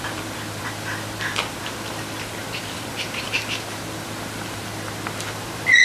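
Four-week-old Wire Fox Terrier puppies playing and scuffling, with soft rustles and faint little squeaks. About six seconds in comes a single short, high-pitched squeak, the loudest sound.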